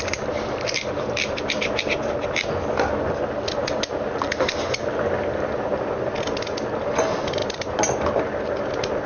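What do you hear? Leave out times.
Kitchen knife peeling and cutting a raw kohlrabi by hand: irregular short cutting and scraping clicks over a steady background hum.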